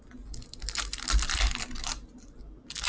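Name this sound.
card pack wrapper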